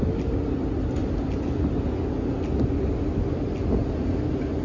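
Steady drone of a bus's engine and road noise, heard from inside the cabin with the windows open.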